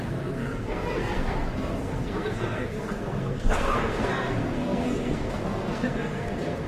Himmelfahrtlirche, Gustav-Meyer-Allee, Berlin - before the concert
audience, murmur of voices before the concert, Himmelfahrtskirche Humboldthain
(Sony PCM D50, Primo EM172)